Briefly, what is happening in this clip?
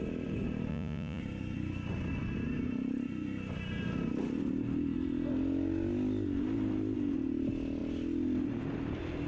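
Single-cylinder four-stroke Honda GX270 go-kart engine running under way.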